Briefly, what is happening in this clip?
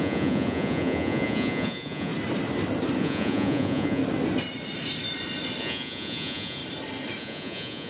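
Canadian National freight train rolling past: a steady rumble of wheels on rail, with high-pitched wheel squeal that comes and goes in several separate pitches.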